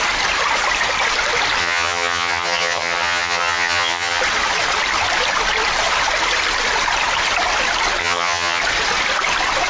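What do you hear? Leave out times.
Running water of a stream, steady and even.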